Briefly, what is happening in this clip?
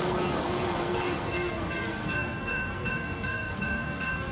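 Approaching BNSF diesel freight train.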